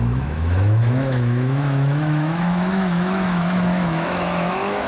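Off-road 4x4's engine revving up hard and held at high revs as it climbs a muddy slope, its pitch wavering as the wheels spin and throw mud.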